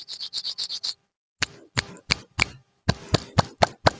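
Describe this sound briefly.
A string of sharp finger clicks made by hands.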